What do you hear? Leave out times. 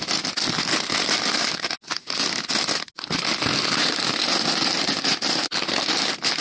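Plastic chip bags crinkling as they are handled and pushed into the shelves of a wire cart.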